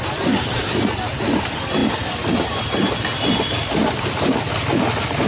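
A steel ladle churning ice chunks and mango pulp in a large metal pot, a rhythmic sloshing clatter at about two strokes a second over a steady low rumble.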